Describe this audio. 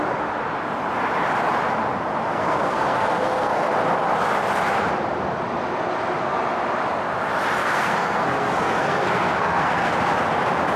Soundscapes > Other
A morning recording of the M6 Motorway.